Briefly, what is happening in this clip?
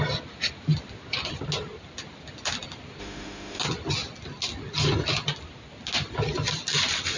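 Plastic piping bag crinkling and rustling in the hand as spackle is squeezed out through the tip, in irregular bursts with a few sharp clicks.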